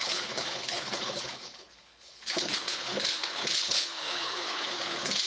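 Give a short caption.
KTM 85 SX single-cylinder two-stroke dirt bike engine being kick-started.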